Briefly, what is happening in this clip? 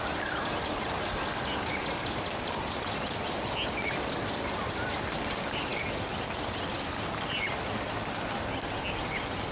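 Outdoor forest ambience.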